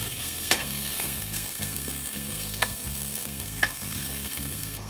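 Diced pork belly sizzling in sesame oil in a frying pan, stirred with a slotted metal turner. The sizzle runs steadily and stops shortly before the end, with four sharp clicks of the turner knocking against the pan.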